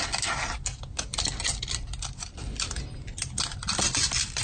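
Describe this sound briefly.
Steel split rings and treble hooks clicking and jingling against split ring pliers and a hard plastic lure body, as a treble hook is worked onto a heavy #7 split ring.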